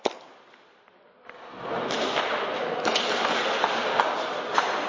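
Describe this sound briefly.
Airsoft guns firing.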